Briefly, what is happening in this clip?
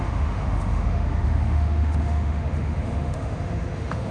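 Steady low rumble of outdoor harbour ambience.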